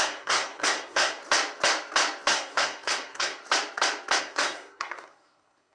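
Soft-faced hammer tapping a steel wheelie-machine frame section, about seventeen even blows at roughly three a second, driving one main tube into the other until it seats. The blows stop a little over four and a half seconds in.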